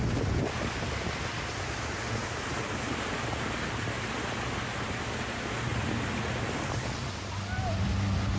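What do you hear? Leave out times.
70 hp outboard motor running at full throttle on a pontoon boat, a steady engine drone over the rush of churning wake water and wind.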